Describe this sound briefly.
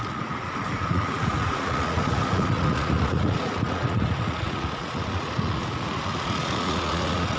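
Street traffic passing on the road: cars and a small box truck driving by, a continuous rumble of engines and tyres that grows slowly louder.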